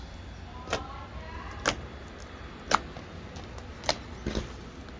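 Slime clicking and popping as fingertips poke down into it, a small pop about once a second. The pops are faint, not very loud.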